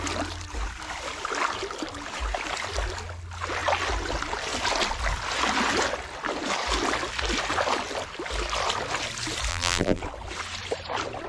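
Water sloshing and splashing as a fishing net is worked through a shallow pond, an uneven noise that swells and eases, with intermittent low rumbles on the microphone.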